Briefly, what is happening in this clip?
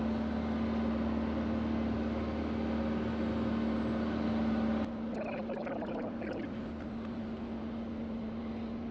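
Hyundai HX85A excavator's diesel engine and hydraulics running steadily, heard from inside the cab, with a steady hum, while it carries a suspended concrete block.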